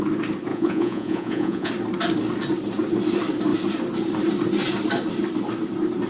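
Plastic construction-toy pieces being handled and pushed together: scattered light clicks and rattles, with a few sharper clicks about two seconds in and around five seconds, over a steady low hum.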